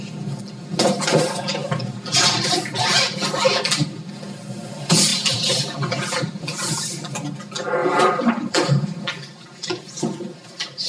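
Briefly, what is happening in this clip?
Irregular rustling and knocking noises, coming in uneven bursts with a few sharp clicks.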